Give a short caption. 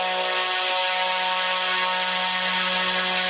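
T-Motor U13 100kV brushless motor spinning a 29-inch three-blade carbon-fibre propeller at full throttle: a loud, steady drone with a constant pitch and a rushing hiss of air.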